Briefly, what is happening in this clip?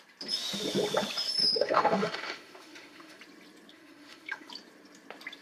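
Water turned on at the tap feeding a garden hose.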